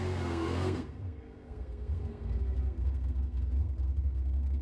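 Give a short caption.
Small-block Chevy V8 of a drag-race Camaro running.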